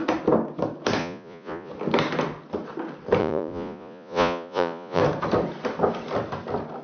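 Clear plastic packaging being handled and slid apart: a headphone box's plastic shell and sleeve crinkling and rustling in quick, irregular crackles and swishes, with light knocks.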